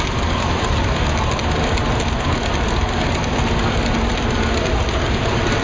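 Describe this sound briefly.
Large-scale model freight train of loaded hopper cars rolling past close by: a steady rumble with a dense, rapid clicking of wheels on the track.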